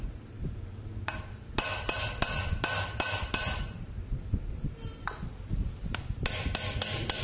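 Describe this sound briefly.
Sharp metal-on-metal tapping that drives a 6201 ball bearing into the head housing of a hand drill.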